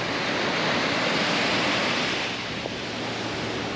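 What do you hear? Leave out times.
Waves surging and breaking, with wind buffeting the microphone.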